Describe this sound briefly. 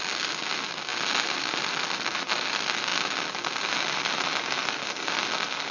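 Gasless flux-core wire-feed welding arc from a modified Harbor Freight 90-amp flux core welder, running one continuous bead into the inside corner of an angle-iron cope joint as a steady, dense crackle.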